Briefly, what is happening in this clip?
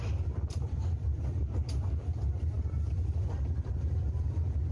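Engines of a docked passenger ferry running at the berth: a loud, steady low rumble, with a few short knocks and clanks.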